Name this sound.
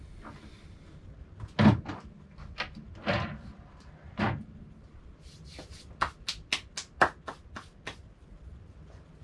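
miter saw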